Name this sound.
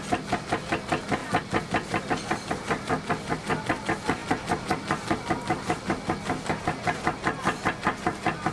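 pounding machine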